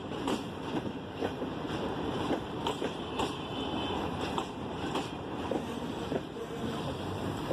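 Green Line express passenger coaches rolling past close by, with steady rumbling wheel noise and irregular sharp clacks as the wheels pass over rail joints.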